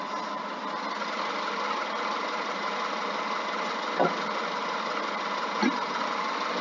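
2005 Subaru Impreza's 2-litre flat-four engine idling on new spark plugs and leads, heard faintly and thinly through a laptop's built-in microphone as a steady hum. Three short knocks come about halfway through and near the end.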